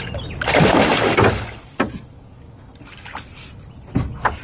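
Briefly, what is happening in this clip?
A hooked catfish on a bankline thrashing at the surface beside an aluminium jon boat.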